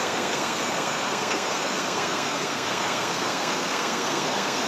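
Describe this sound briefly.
Muddy floodwater rushing and hissing steadily.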